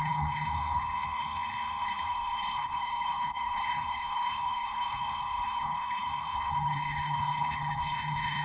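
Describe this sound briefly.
Motor and propeller of the Ugly Eye RC aircraft, recorded by its onboard GoPro, running at steady cruise throttle: a steady high whine whose pitch barely changes.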